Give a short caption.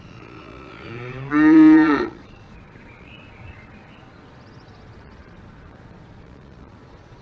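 Cows mooing.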